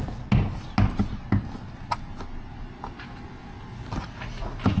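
A plastic car trim panel being struck by hand to seat its clips: four sharp knocks about half a second apart, some faint ticks, then two more knocks in quick succession near the end.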